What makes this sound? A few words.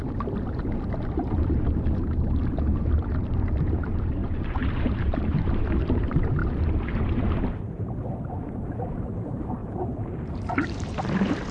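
underwater ambience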